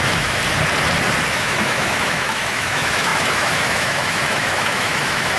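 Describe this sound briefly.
Hail and heavy rain falling steadily on pavement, grass and parked vehicles.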